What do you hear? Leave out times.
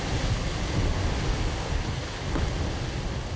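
Ocean surf breaking and surging against rock ledges: a continuous wash of churning water with a deep rumble, and wind buffeting the microphone.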